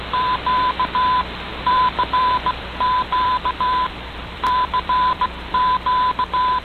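A Morse code call sent as a single beeping tone, keyed in short and long elements, received off a shortwave AM broadcast through a communications receiver. The keying is heard over a steady background of shortwave static.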